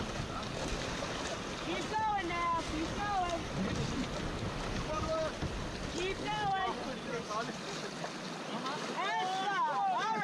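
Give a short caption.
Whitewater rapids rushing around an inflatable raft as paddles dig into the water.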